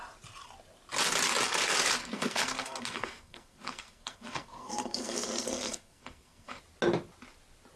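Tortilla chips crunched and chewed noisily, then liquid slurped or gulped from a drink can. There is a short sharp knock near the end.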